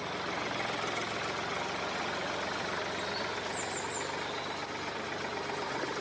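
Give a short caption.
Tractor engine running steadily at idle, a low even drone.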